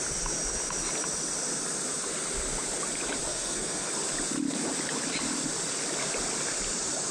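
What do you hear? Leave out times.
Steady rush of river current flowing over the riverbed, with faint high insect chirring at times and a few small knocks.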